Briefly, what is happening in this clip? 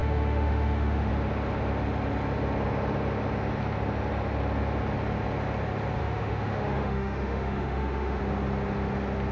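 Jabiru light aircraft's engine and propeller droning, heard from inside the cockpit on a landing approach.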